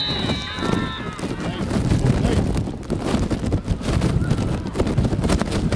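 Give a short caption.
Open-air sound of a youth football match: a constant low rumble crossed by many short knocks, with scattered distant shouts from players and onlookers.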